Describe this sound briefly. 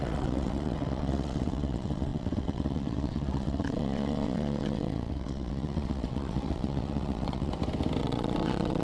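Motocross bike engine heard close up from the rider's onboard camera, revving up and down over and over as it is ridden around a dirt track. A steady low rumble runs underneath.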